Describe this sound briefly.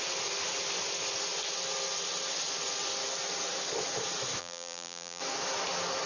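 Mitsubishi MH-50C horizontal machining center milling a workpiece under flood coolant: a steady hiss of coolant spray and cutting over the spindle's running.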